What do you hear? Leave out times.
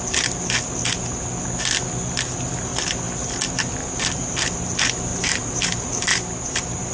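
Black peppercorns being cracked in a twist-top pepper grinder.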